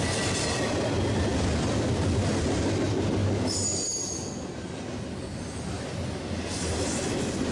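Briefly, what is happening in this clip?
Double-stack intermodal container train rolling past: steady rumble and clatter of freight car wheels on the rails.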